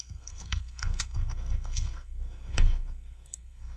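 Typing on a computer keyboard and clicking: a run of quick, uneven keystrokes, with one louder click a little before three seconds in.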